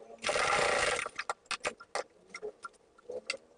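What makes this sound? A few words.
sewing machine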